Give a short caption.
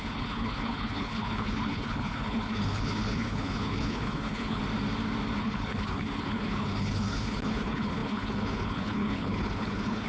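Tracked feller buncher's diesel engine running steadily while the machine handles a felled tree with its felling head.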